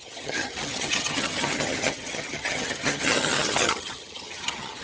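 Leafy brush and dry weeds rustling and crackling in irregular bursts as they are pushed aside.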